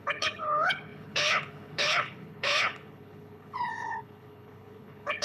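Indian ringneck parakeet making a string of short calls, most of them rising in pitch.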